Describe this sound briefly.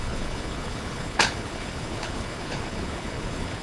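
Shuttle toss machine and bat at work.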